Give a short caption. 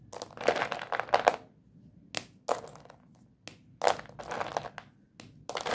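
Doms white dustless chalk sticks clinking and rattling against each other as hands stir a heap of them, with sharp snaps and crunches of sticks broken between the fingers. Irregular clicks, with two longer rattling spells when a handful is churned through the pile.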